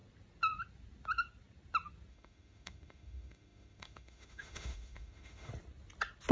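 Rosy-faced lovebird giving three short chirps, each about two-thirds of a second apart, then faint clicks and rustling as it nibbles a fleece blanket. Near the end comes a single very loud, brief pitched burst, the loudest sound here.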